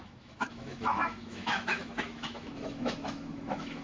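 A man panting and gasping open-mouthed in short, rough breaths, about two a second, with a steady low hum behind.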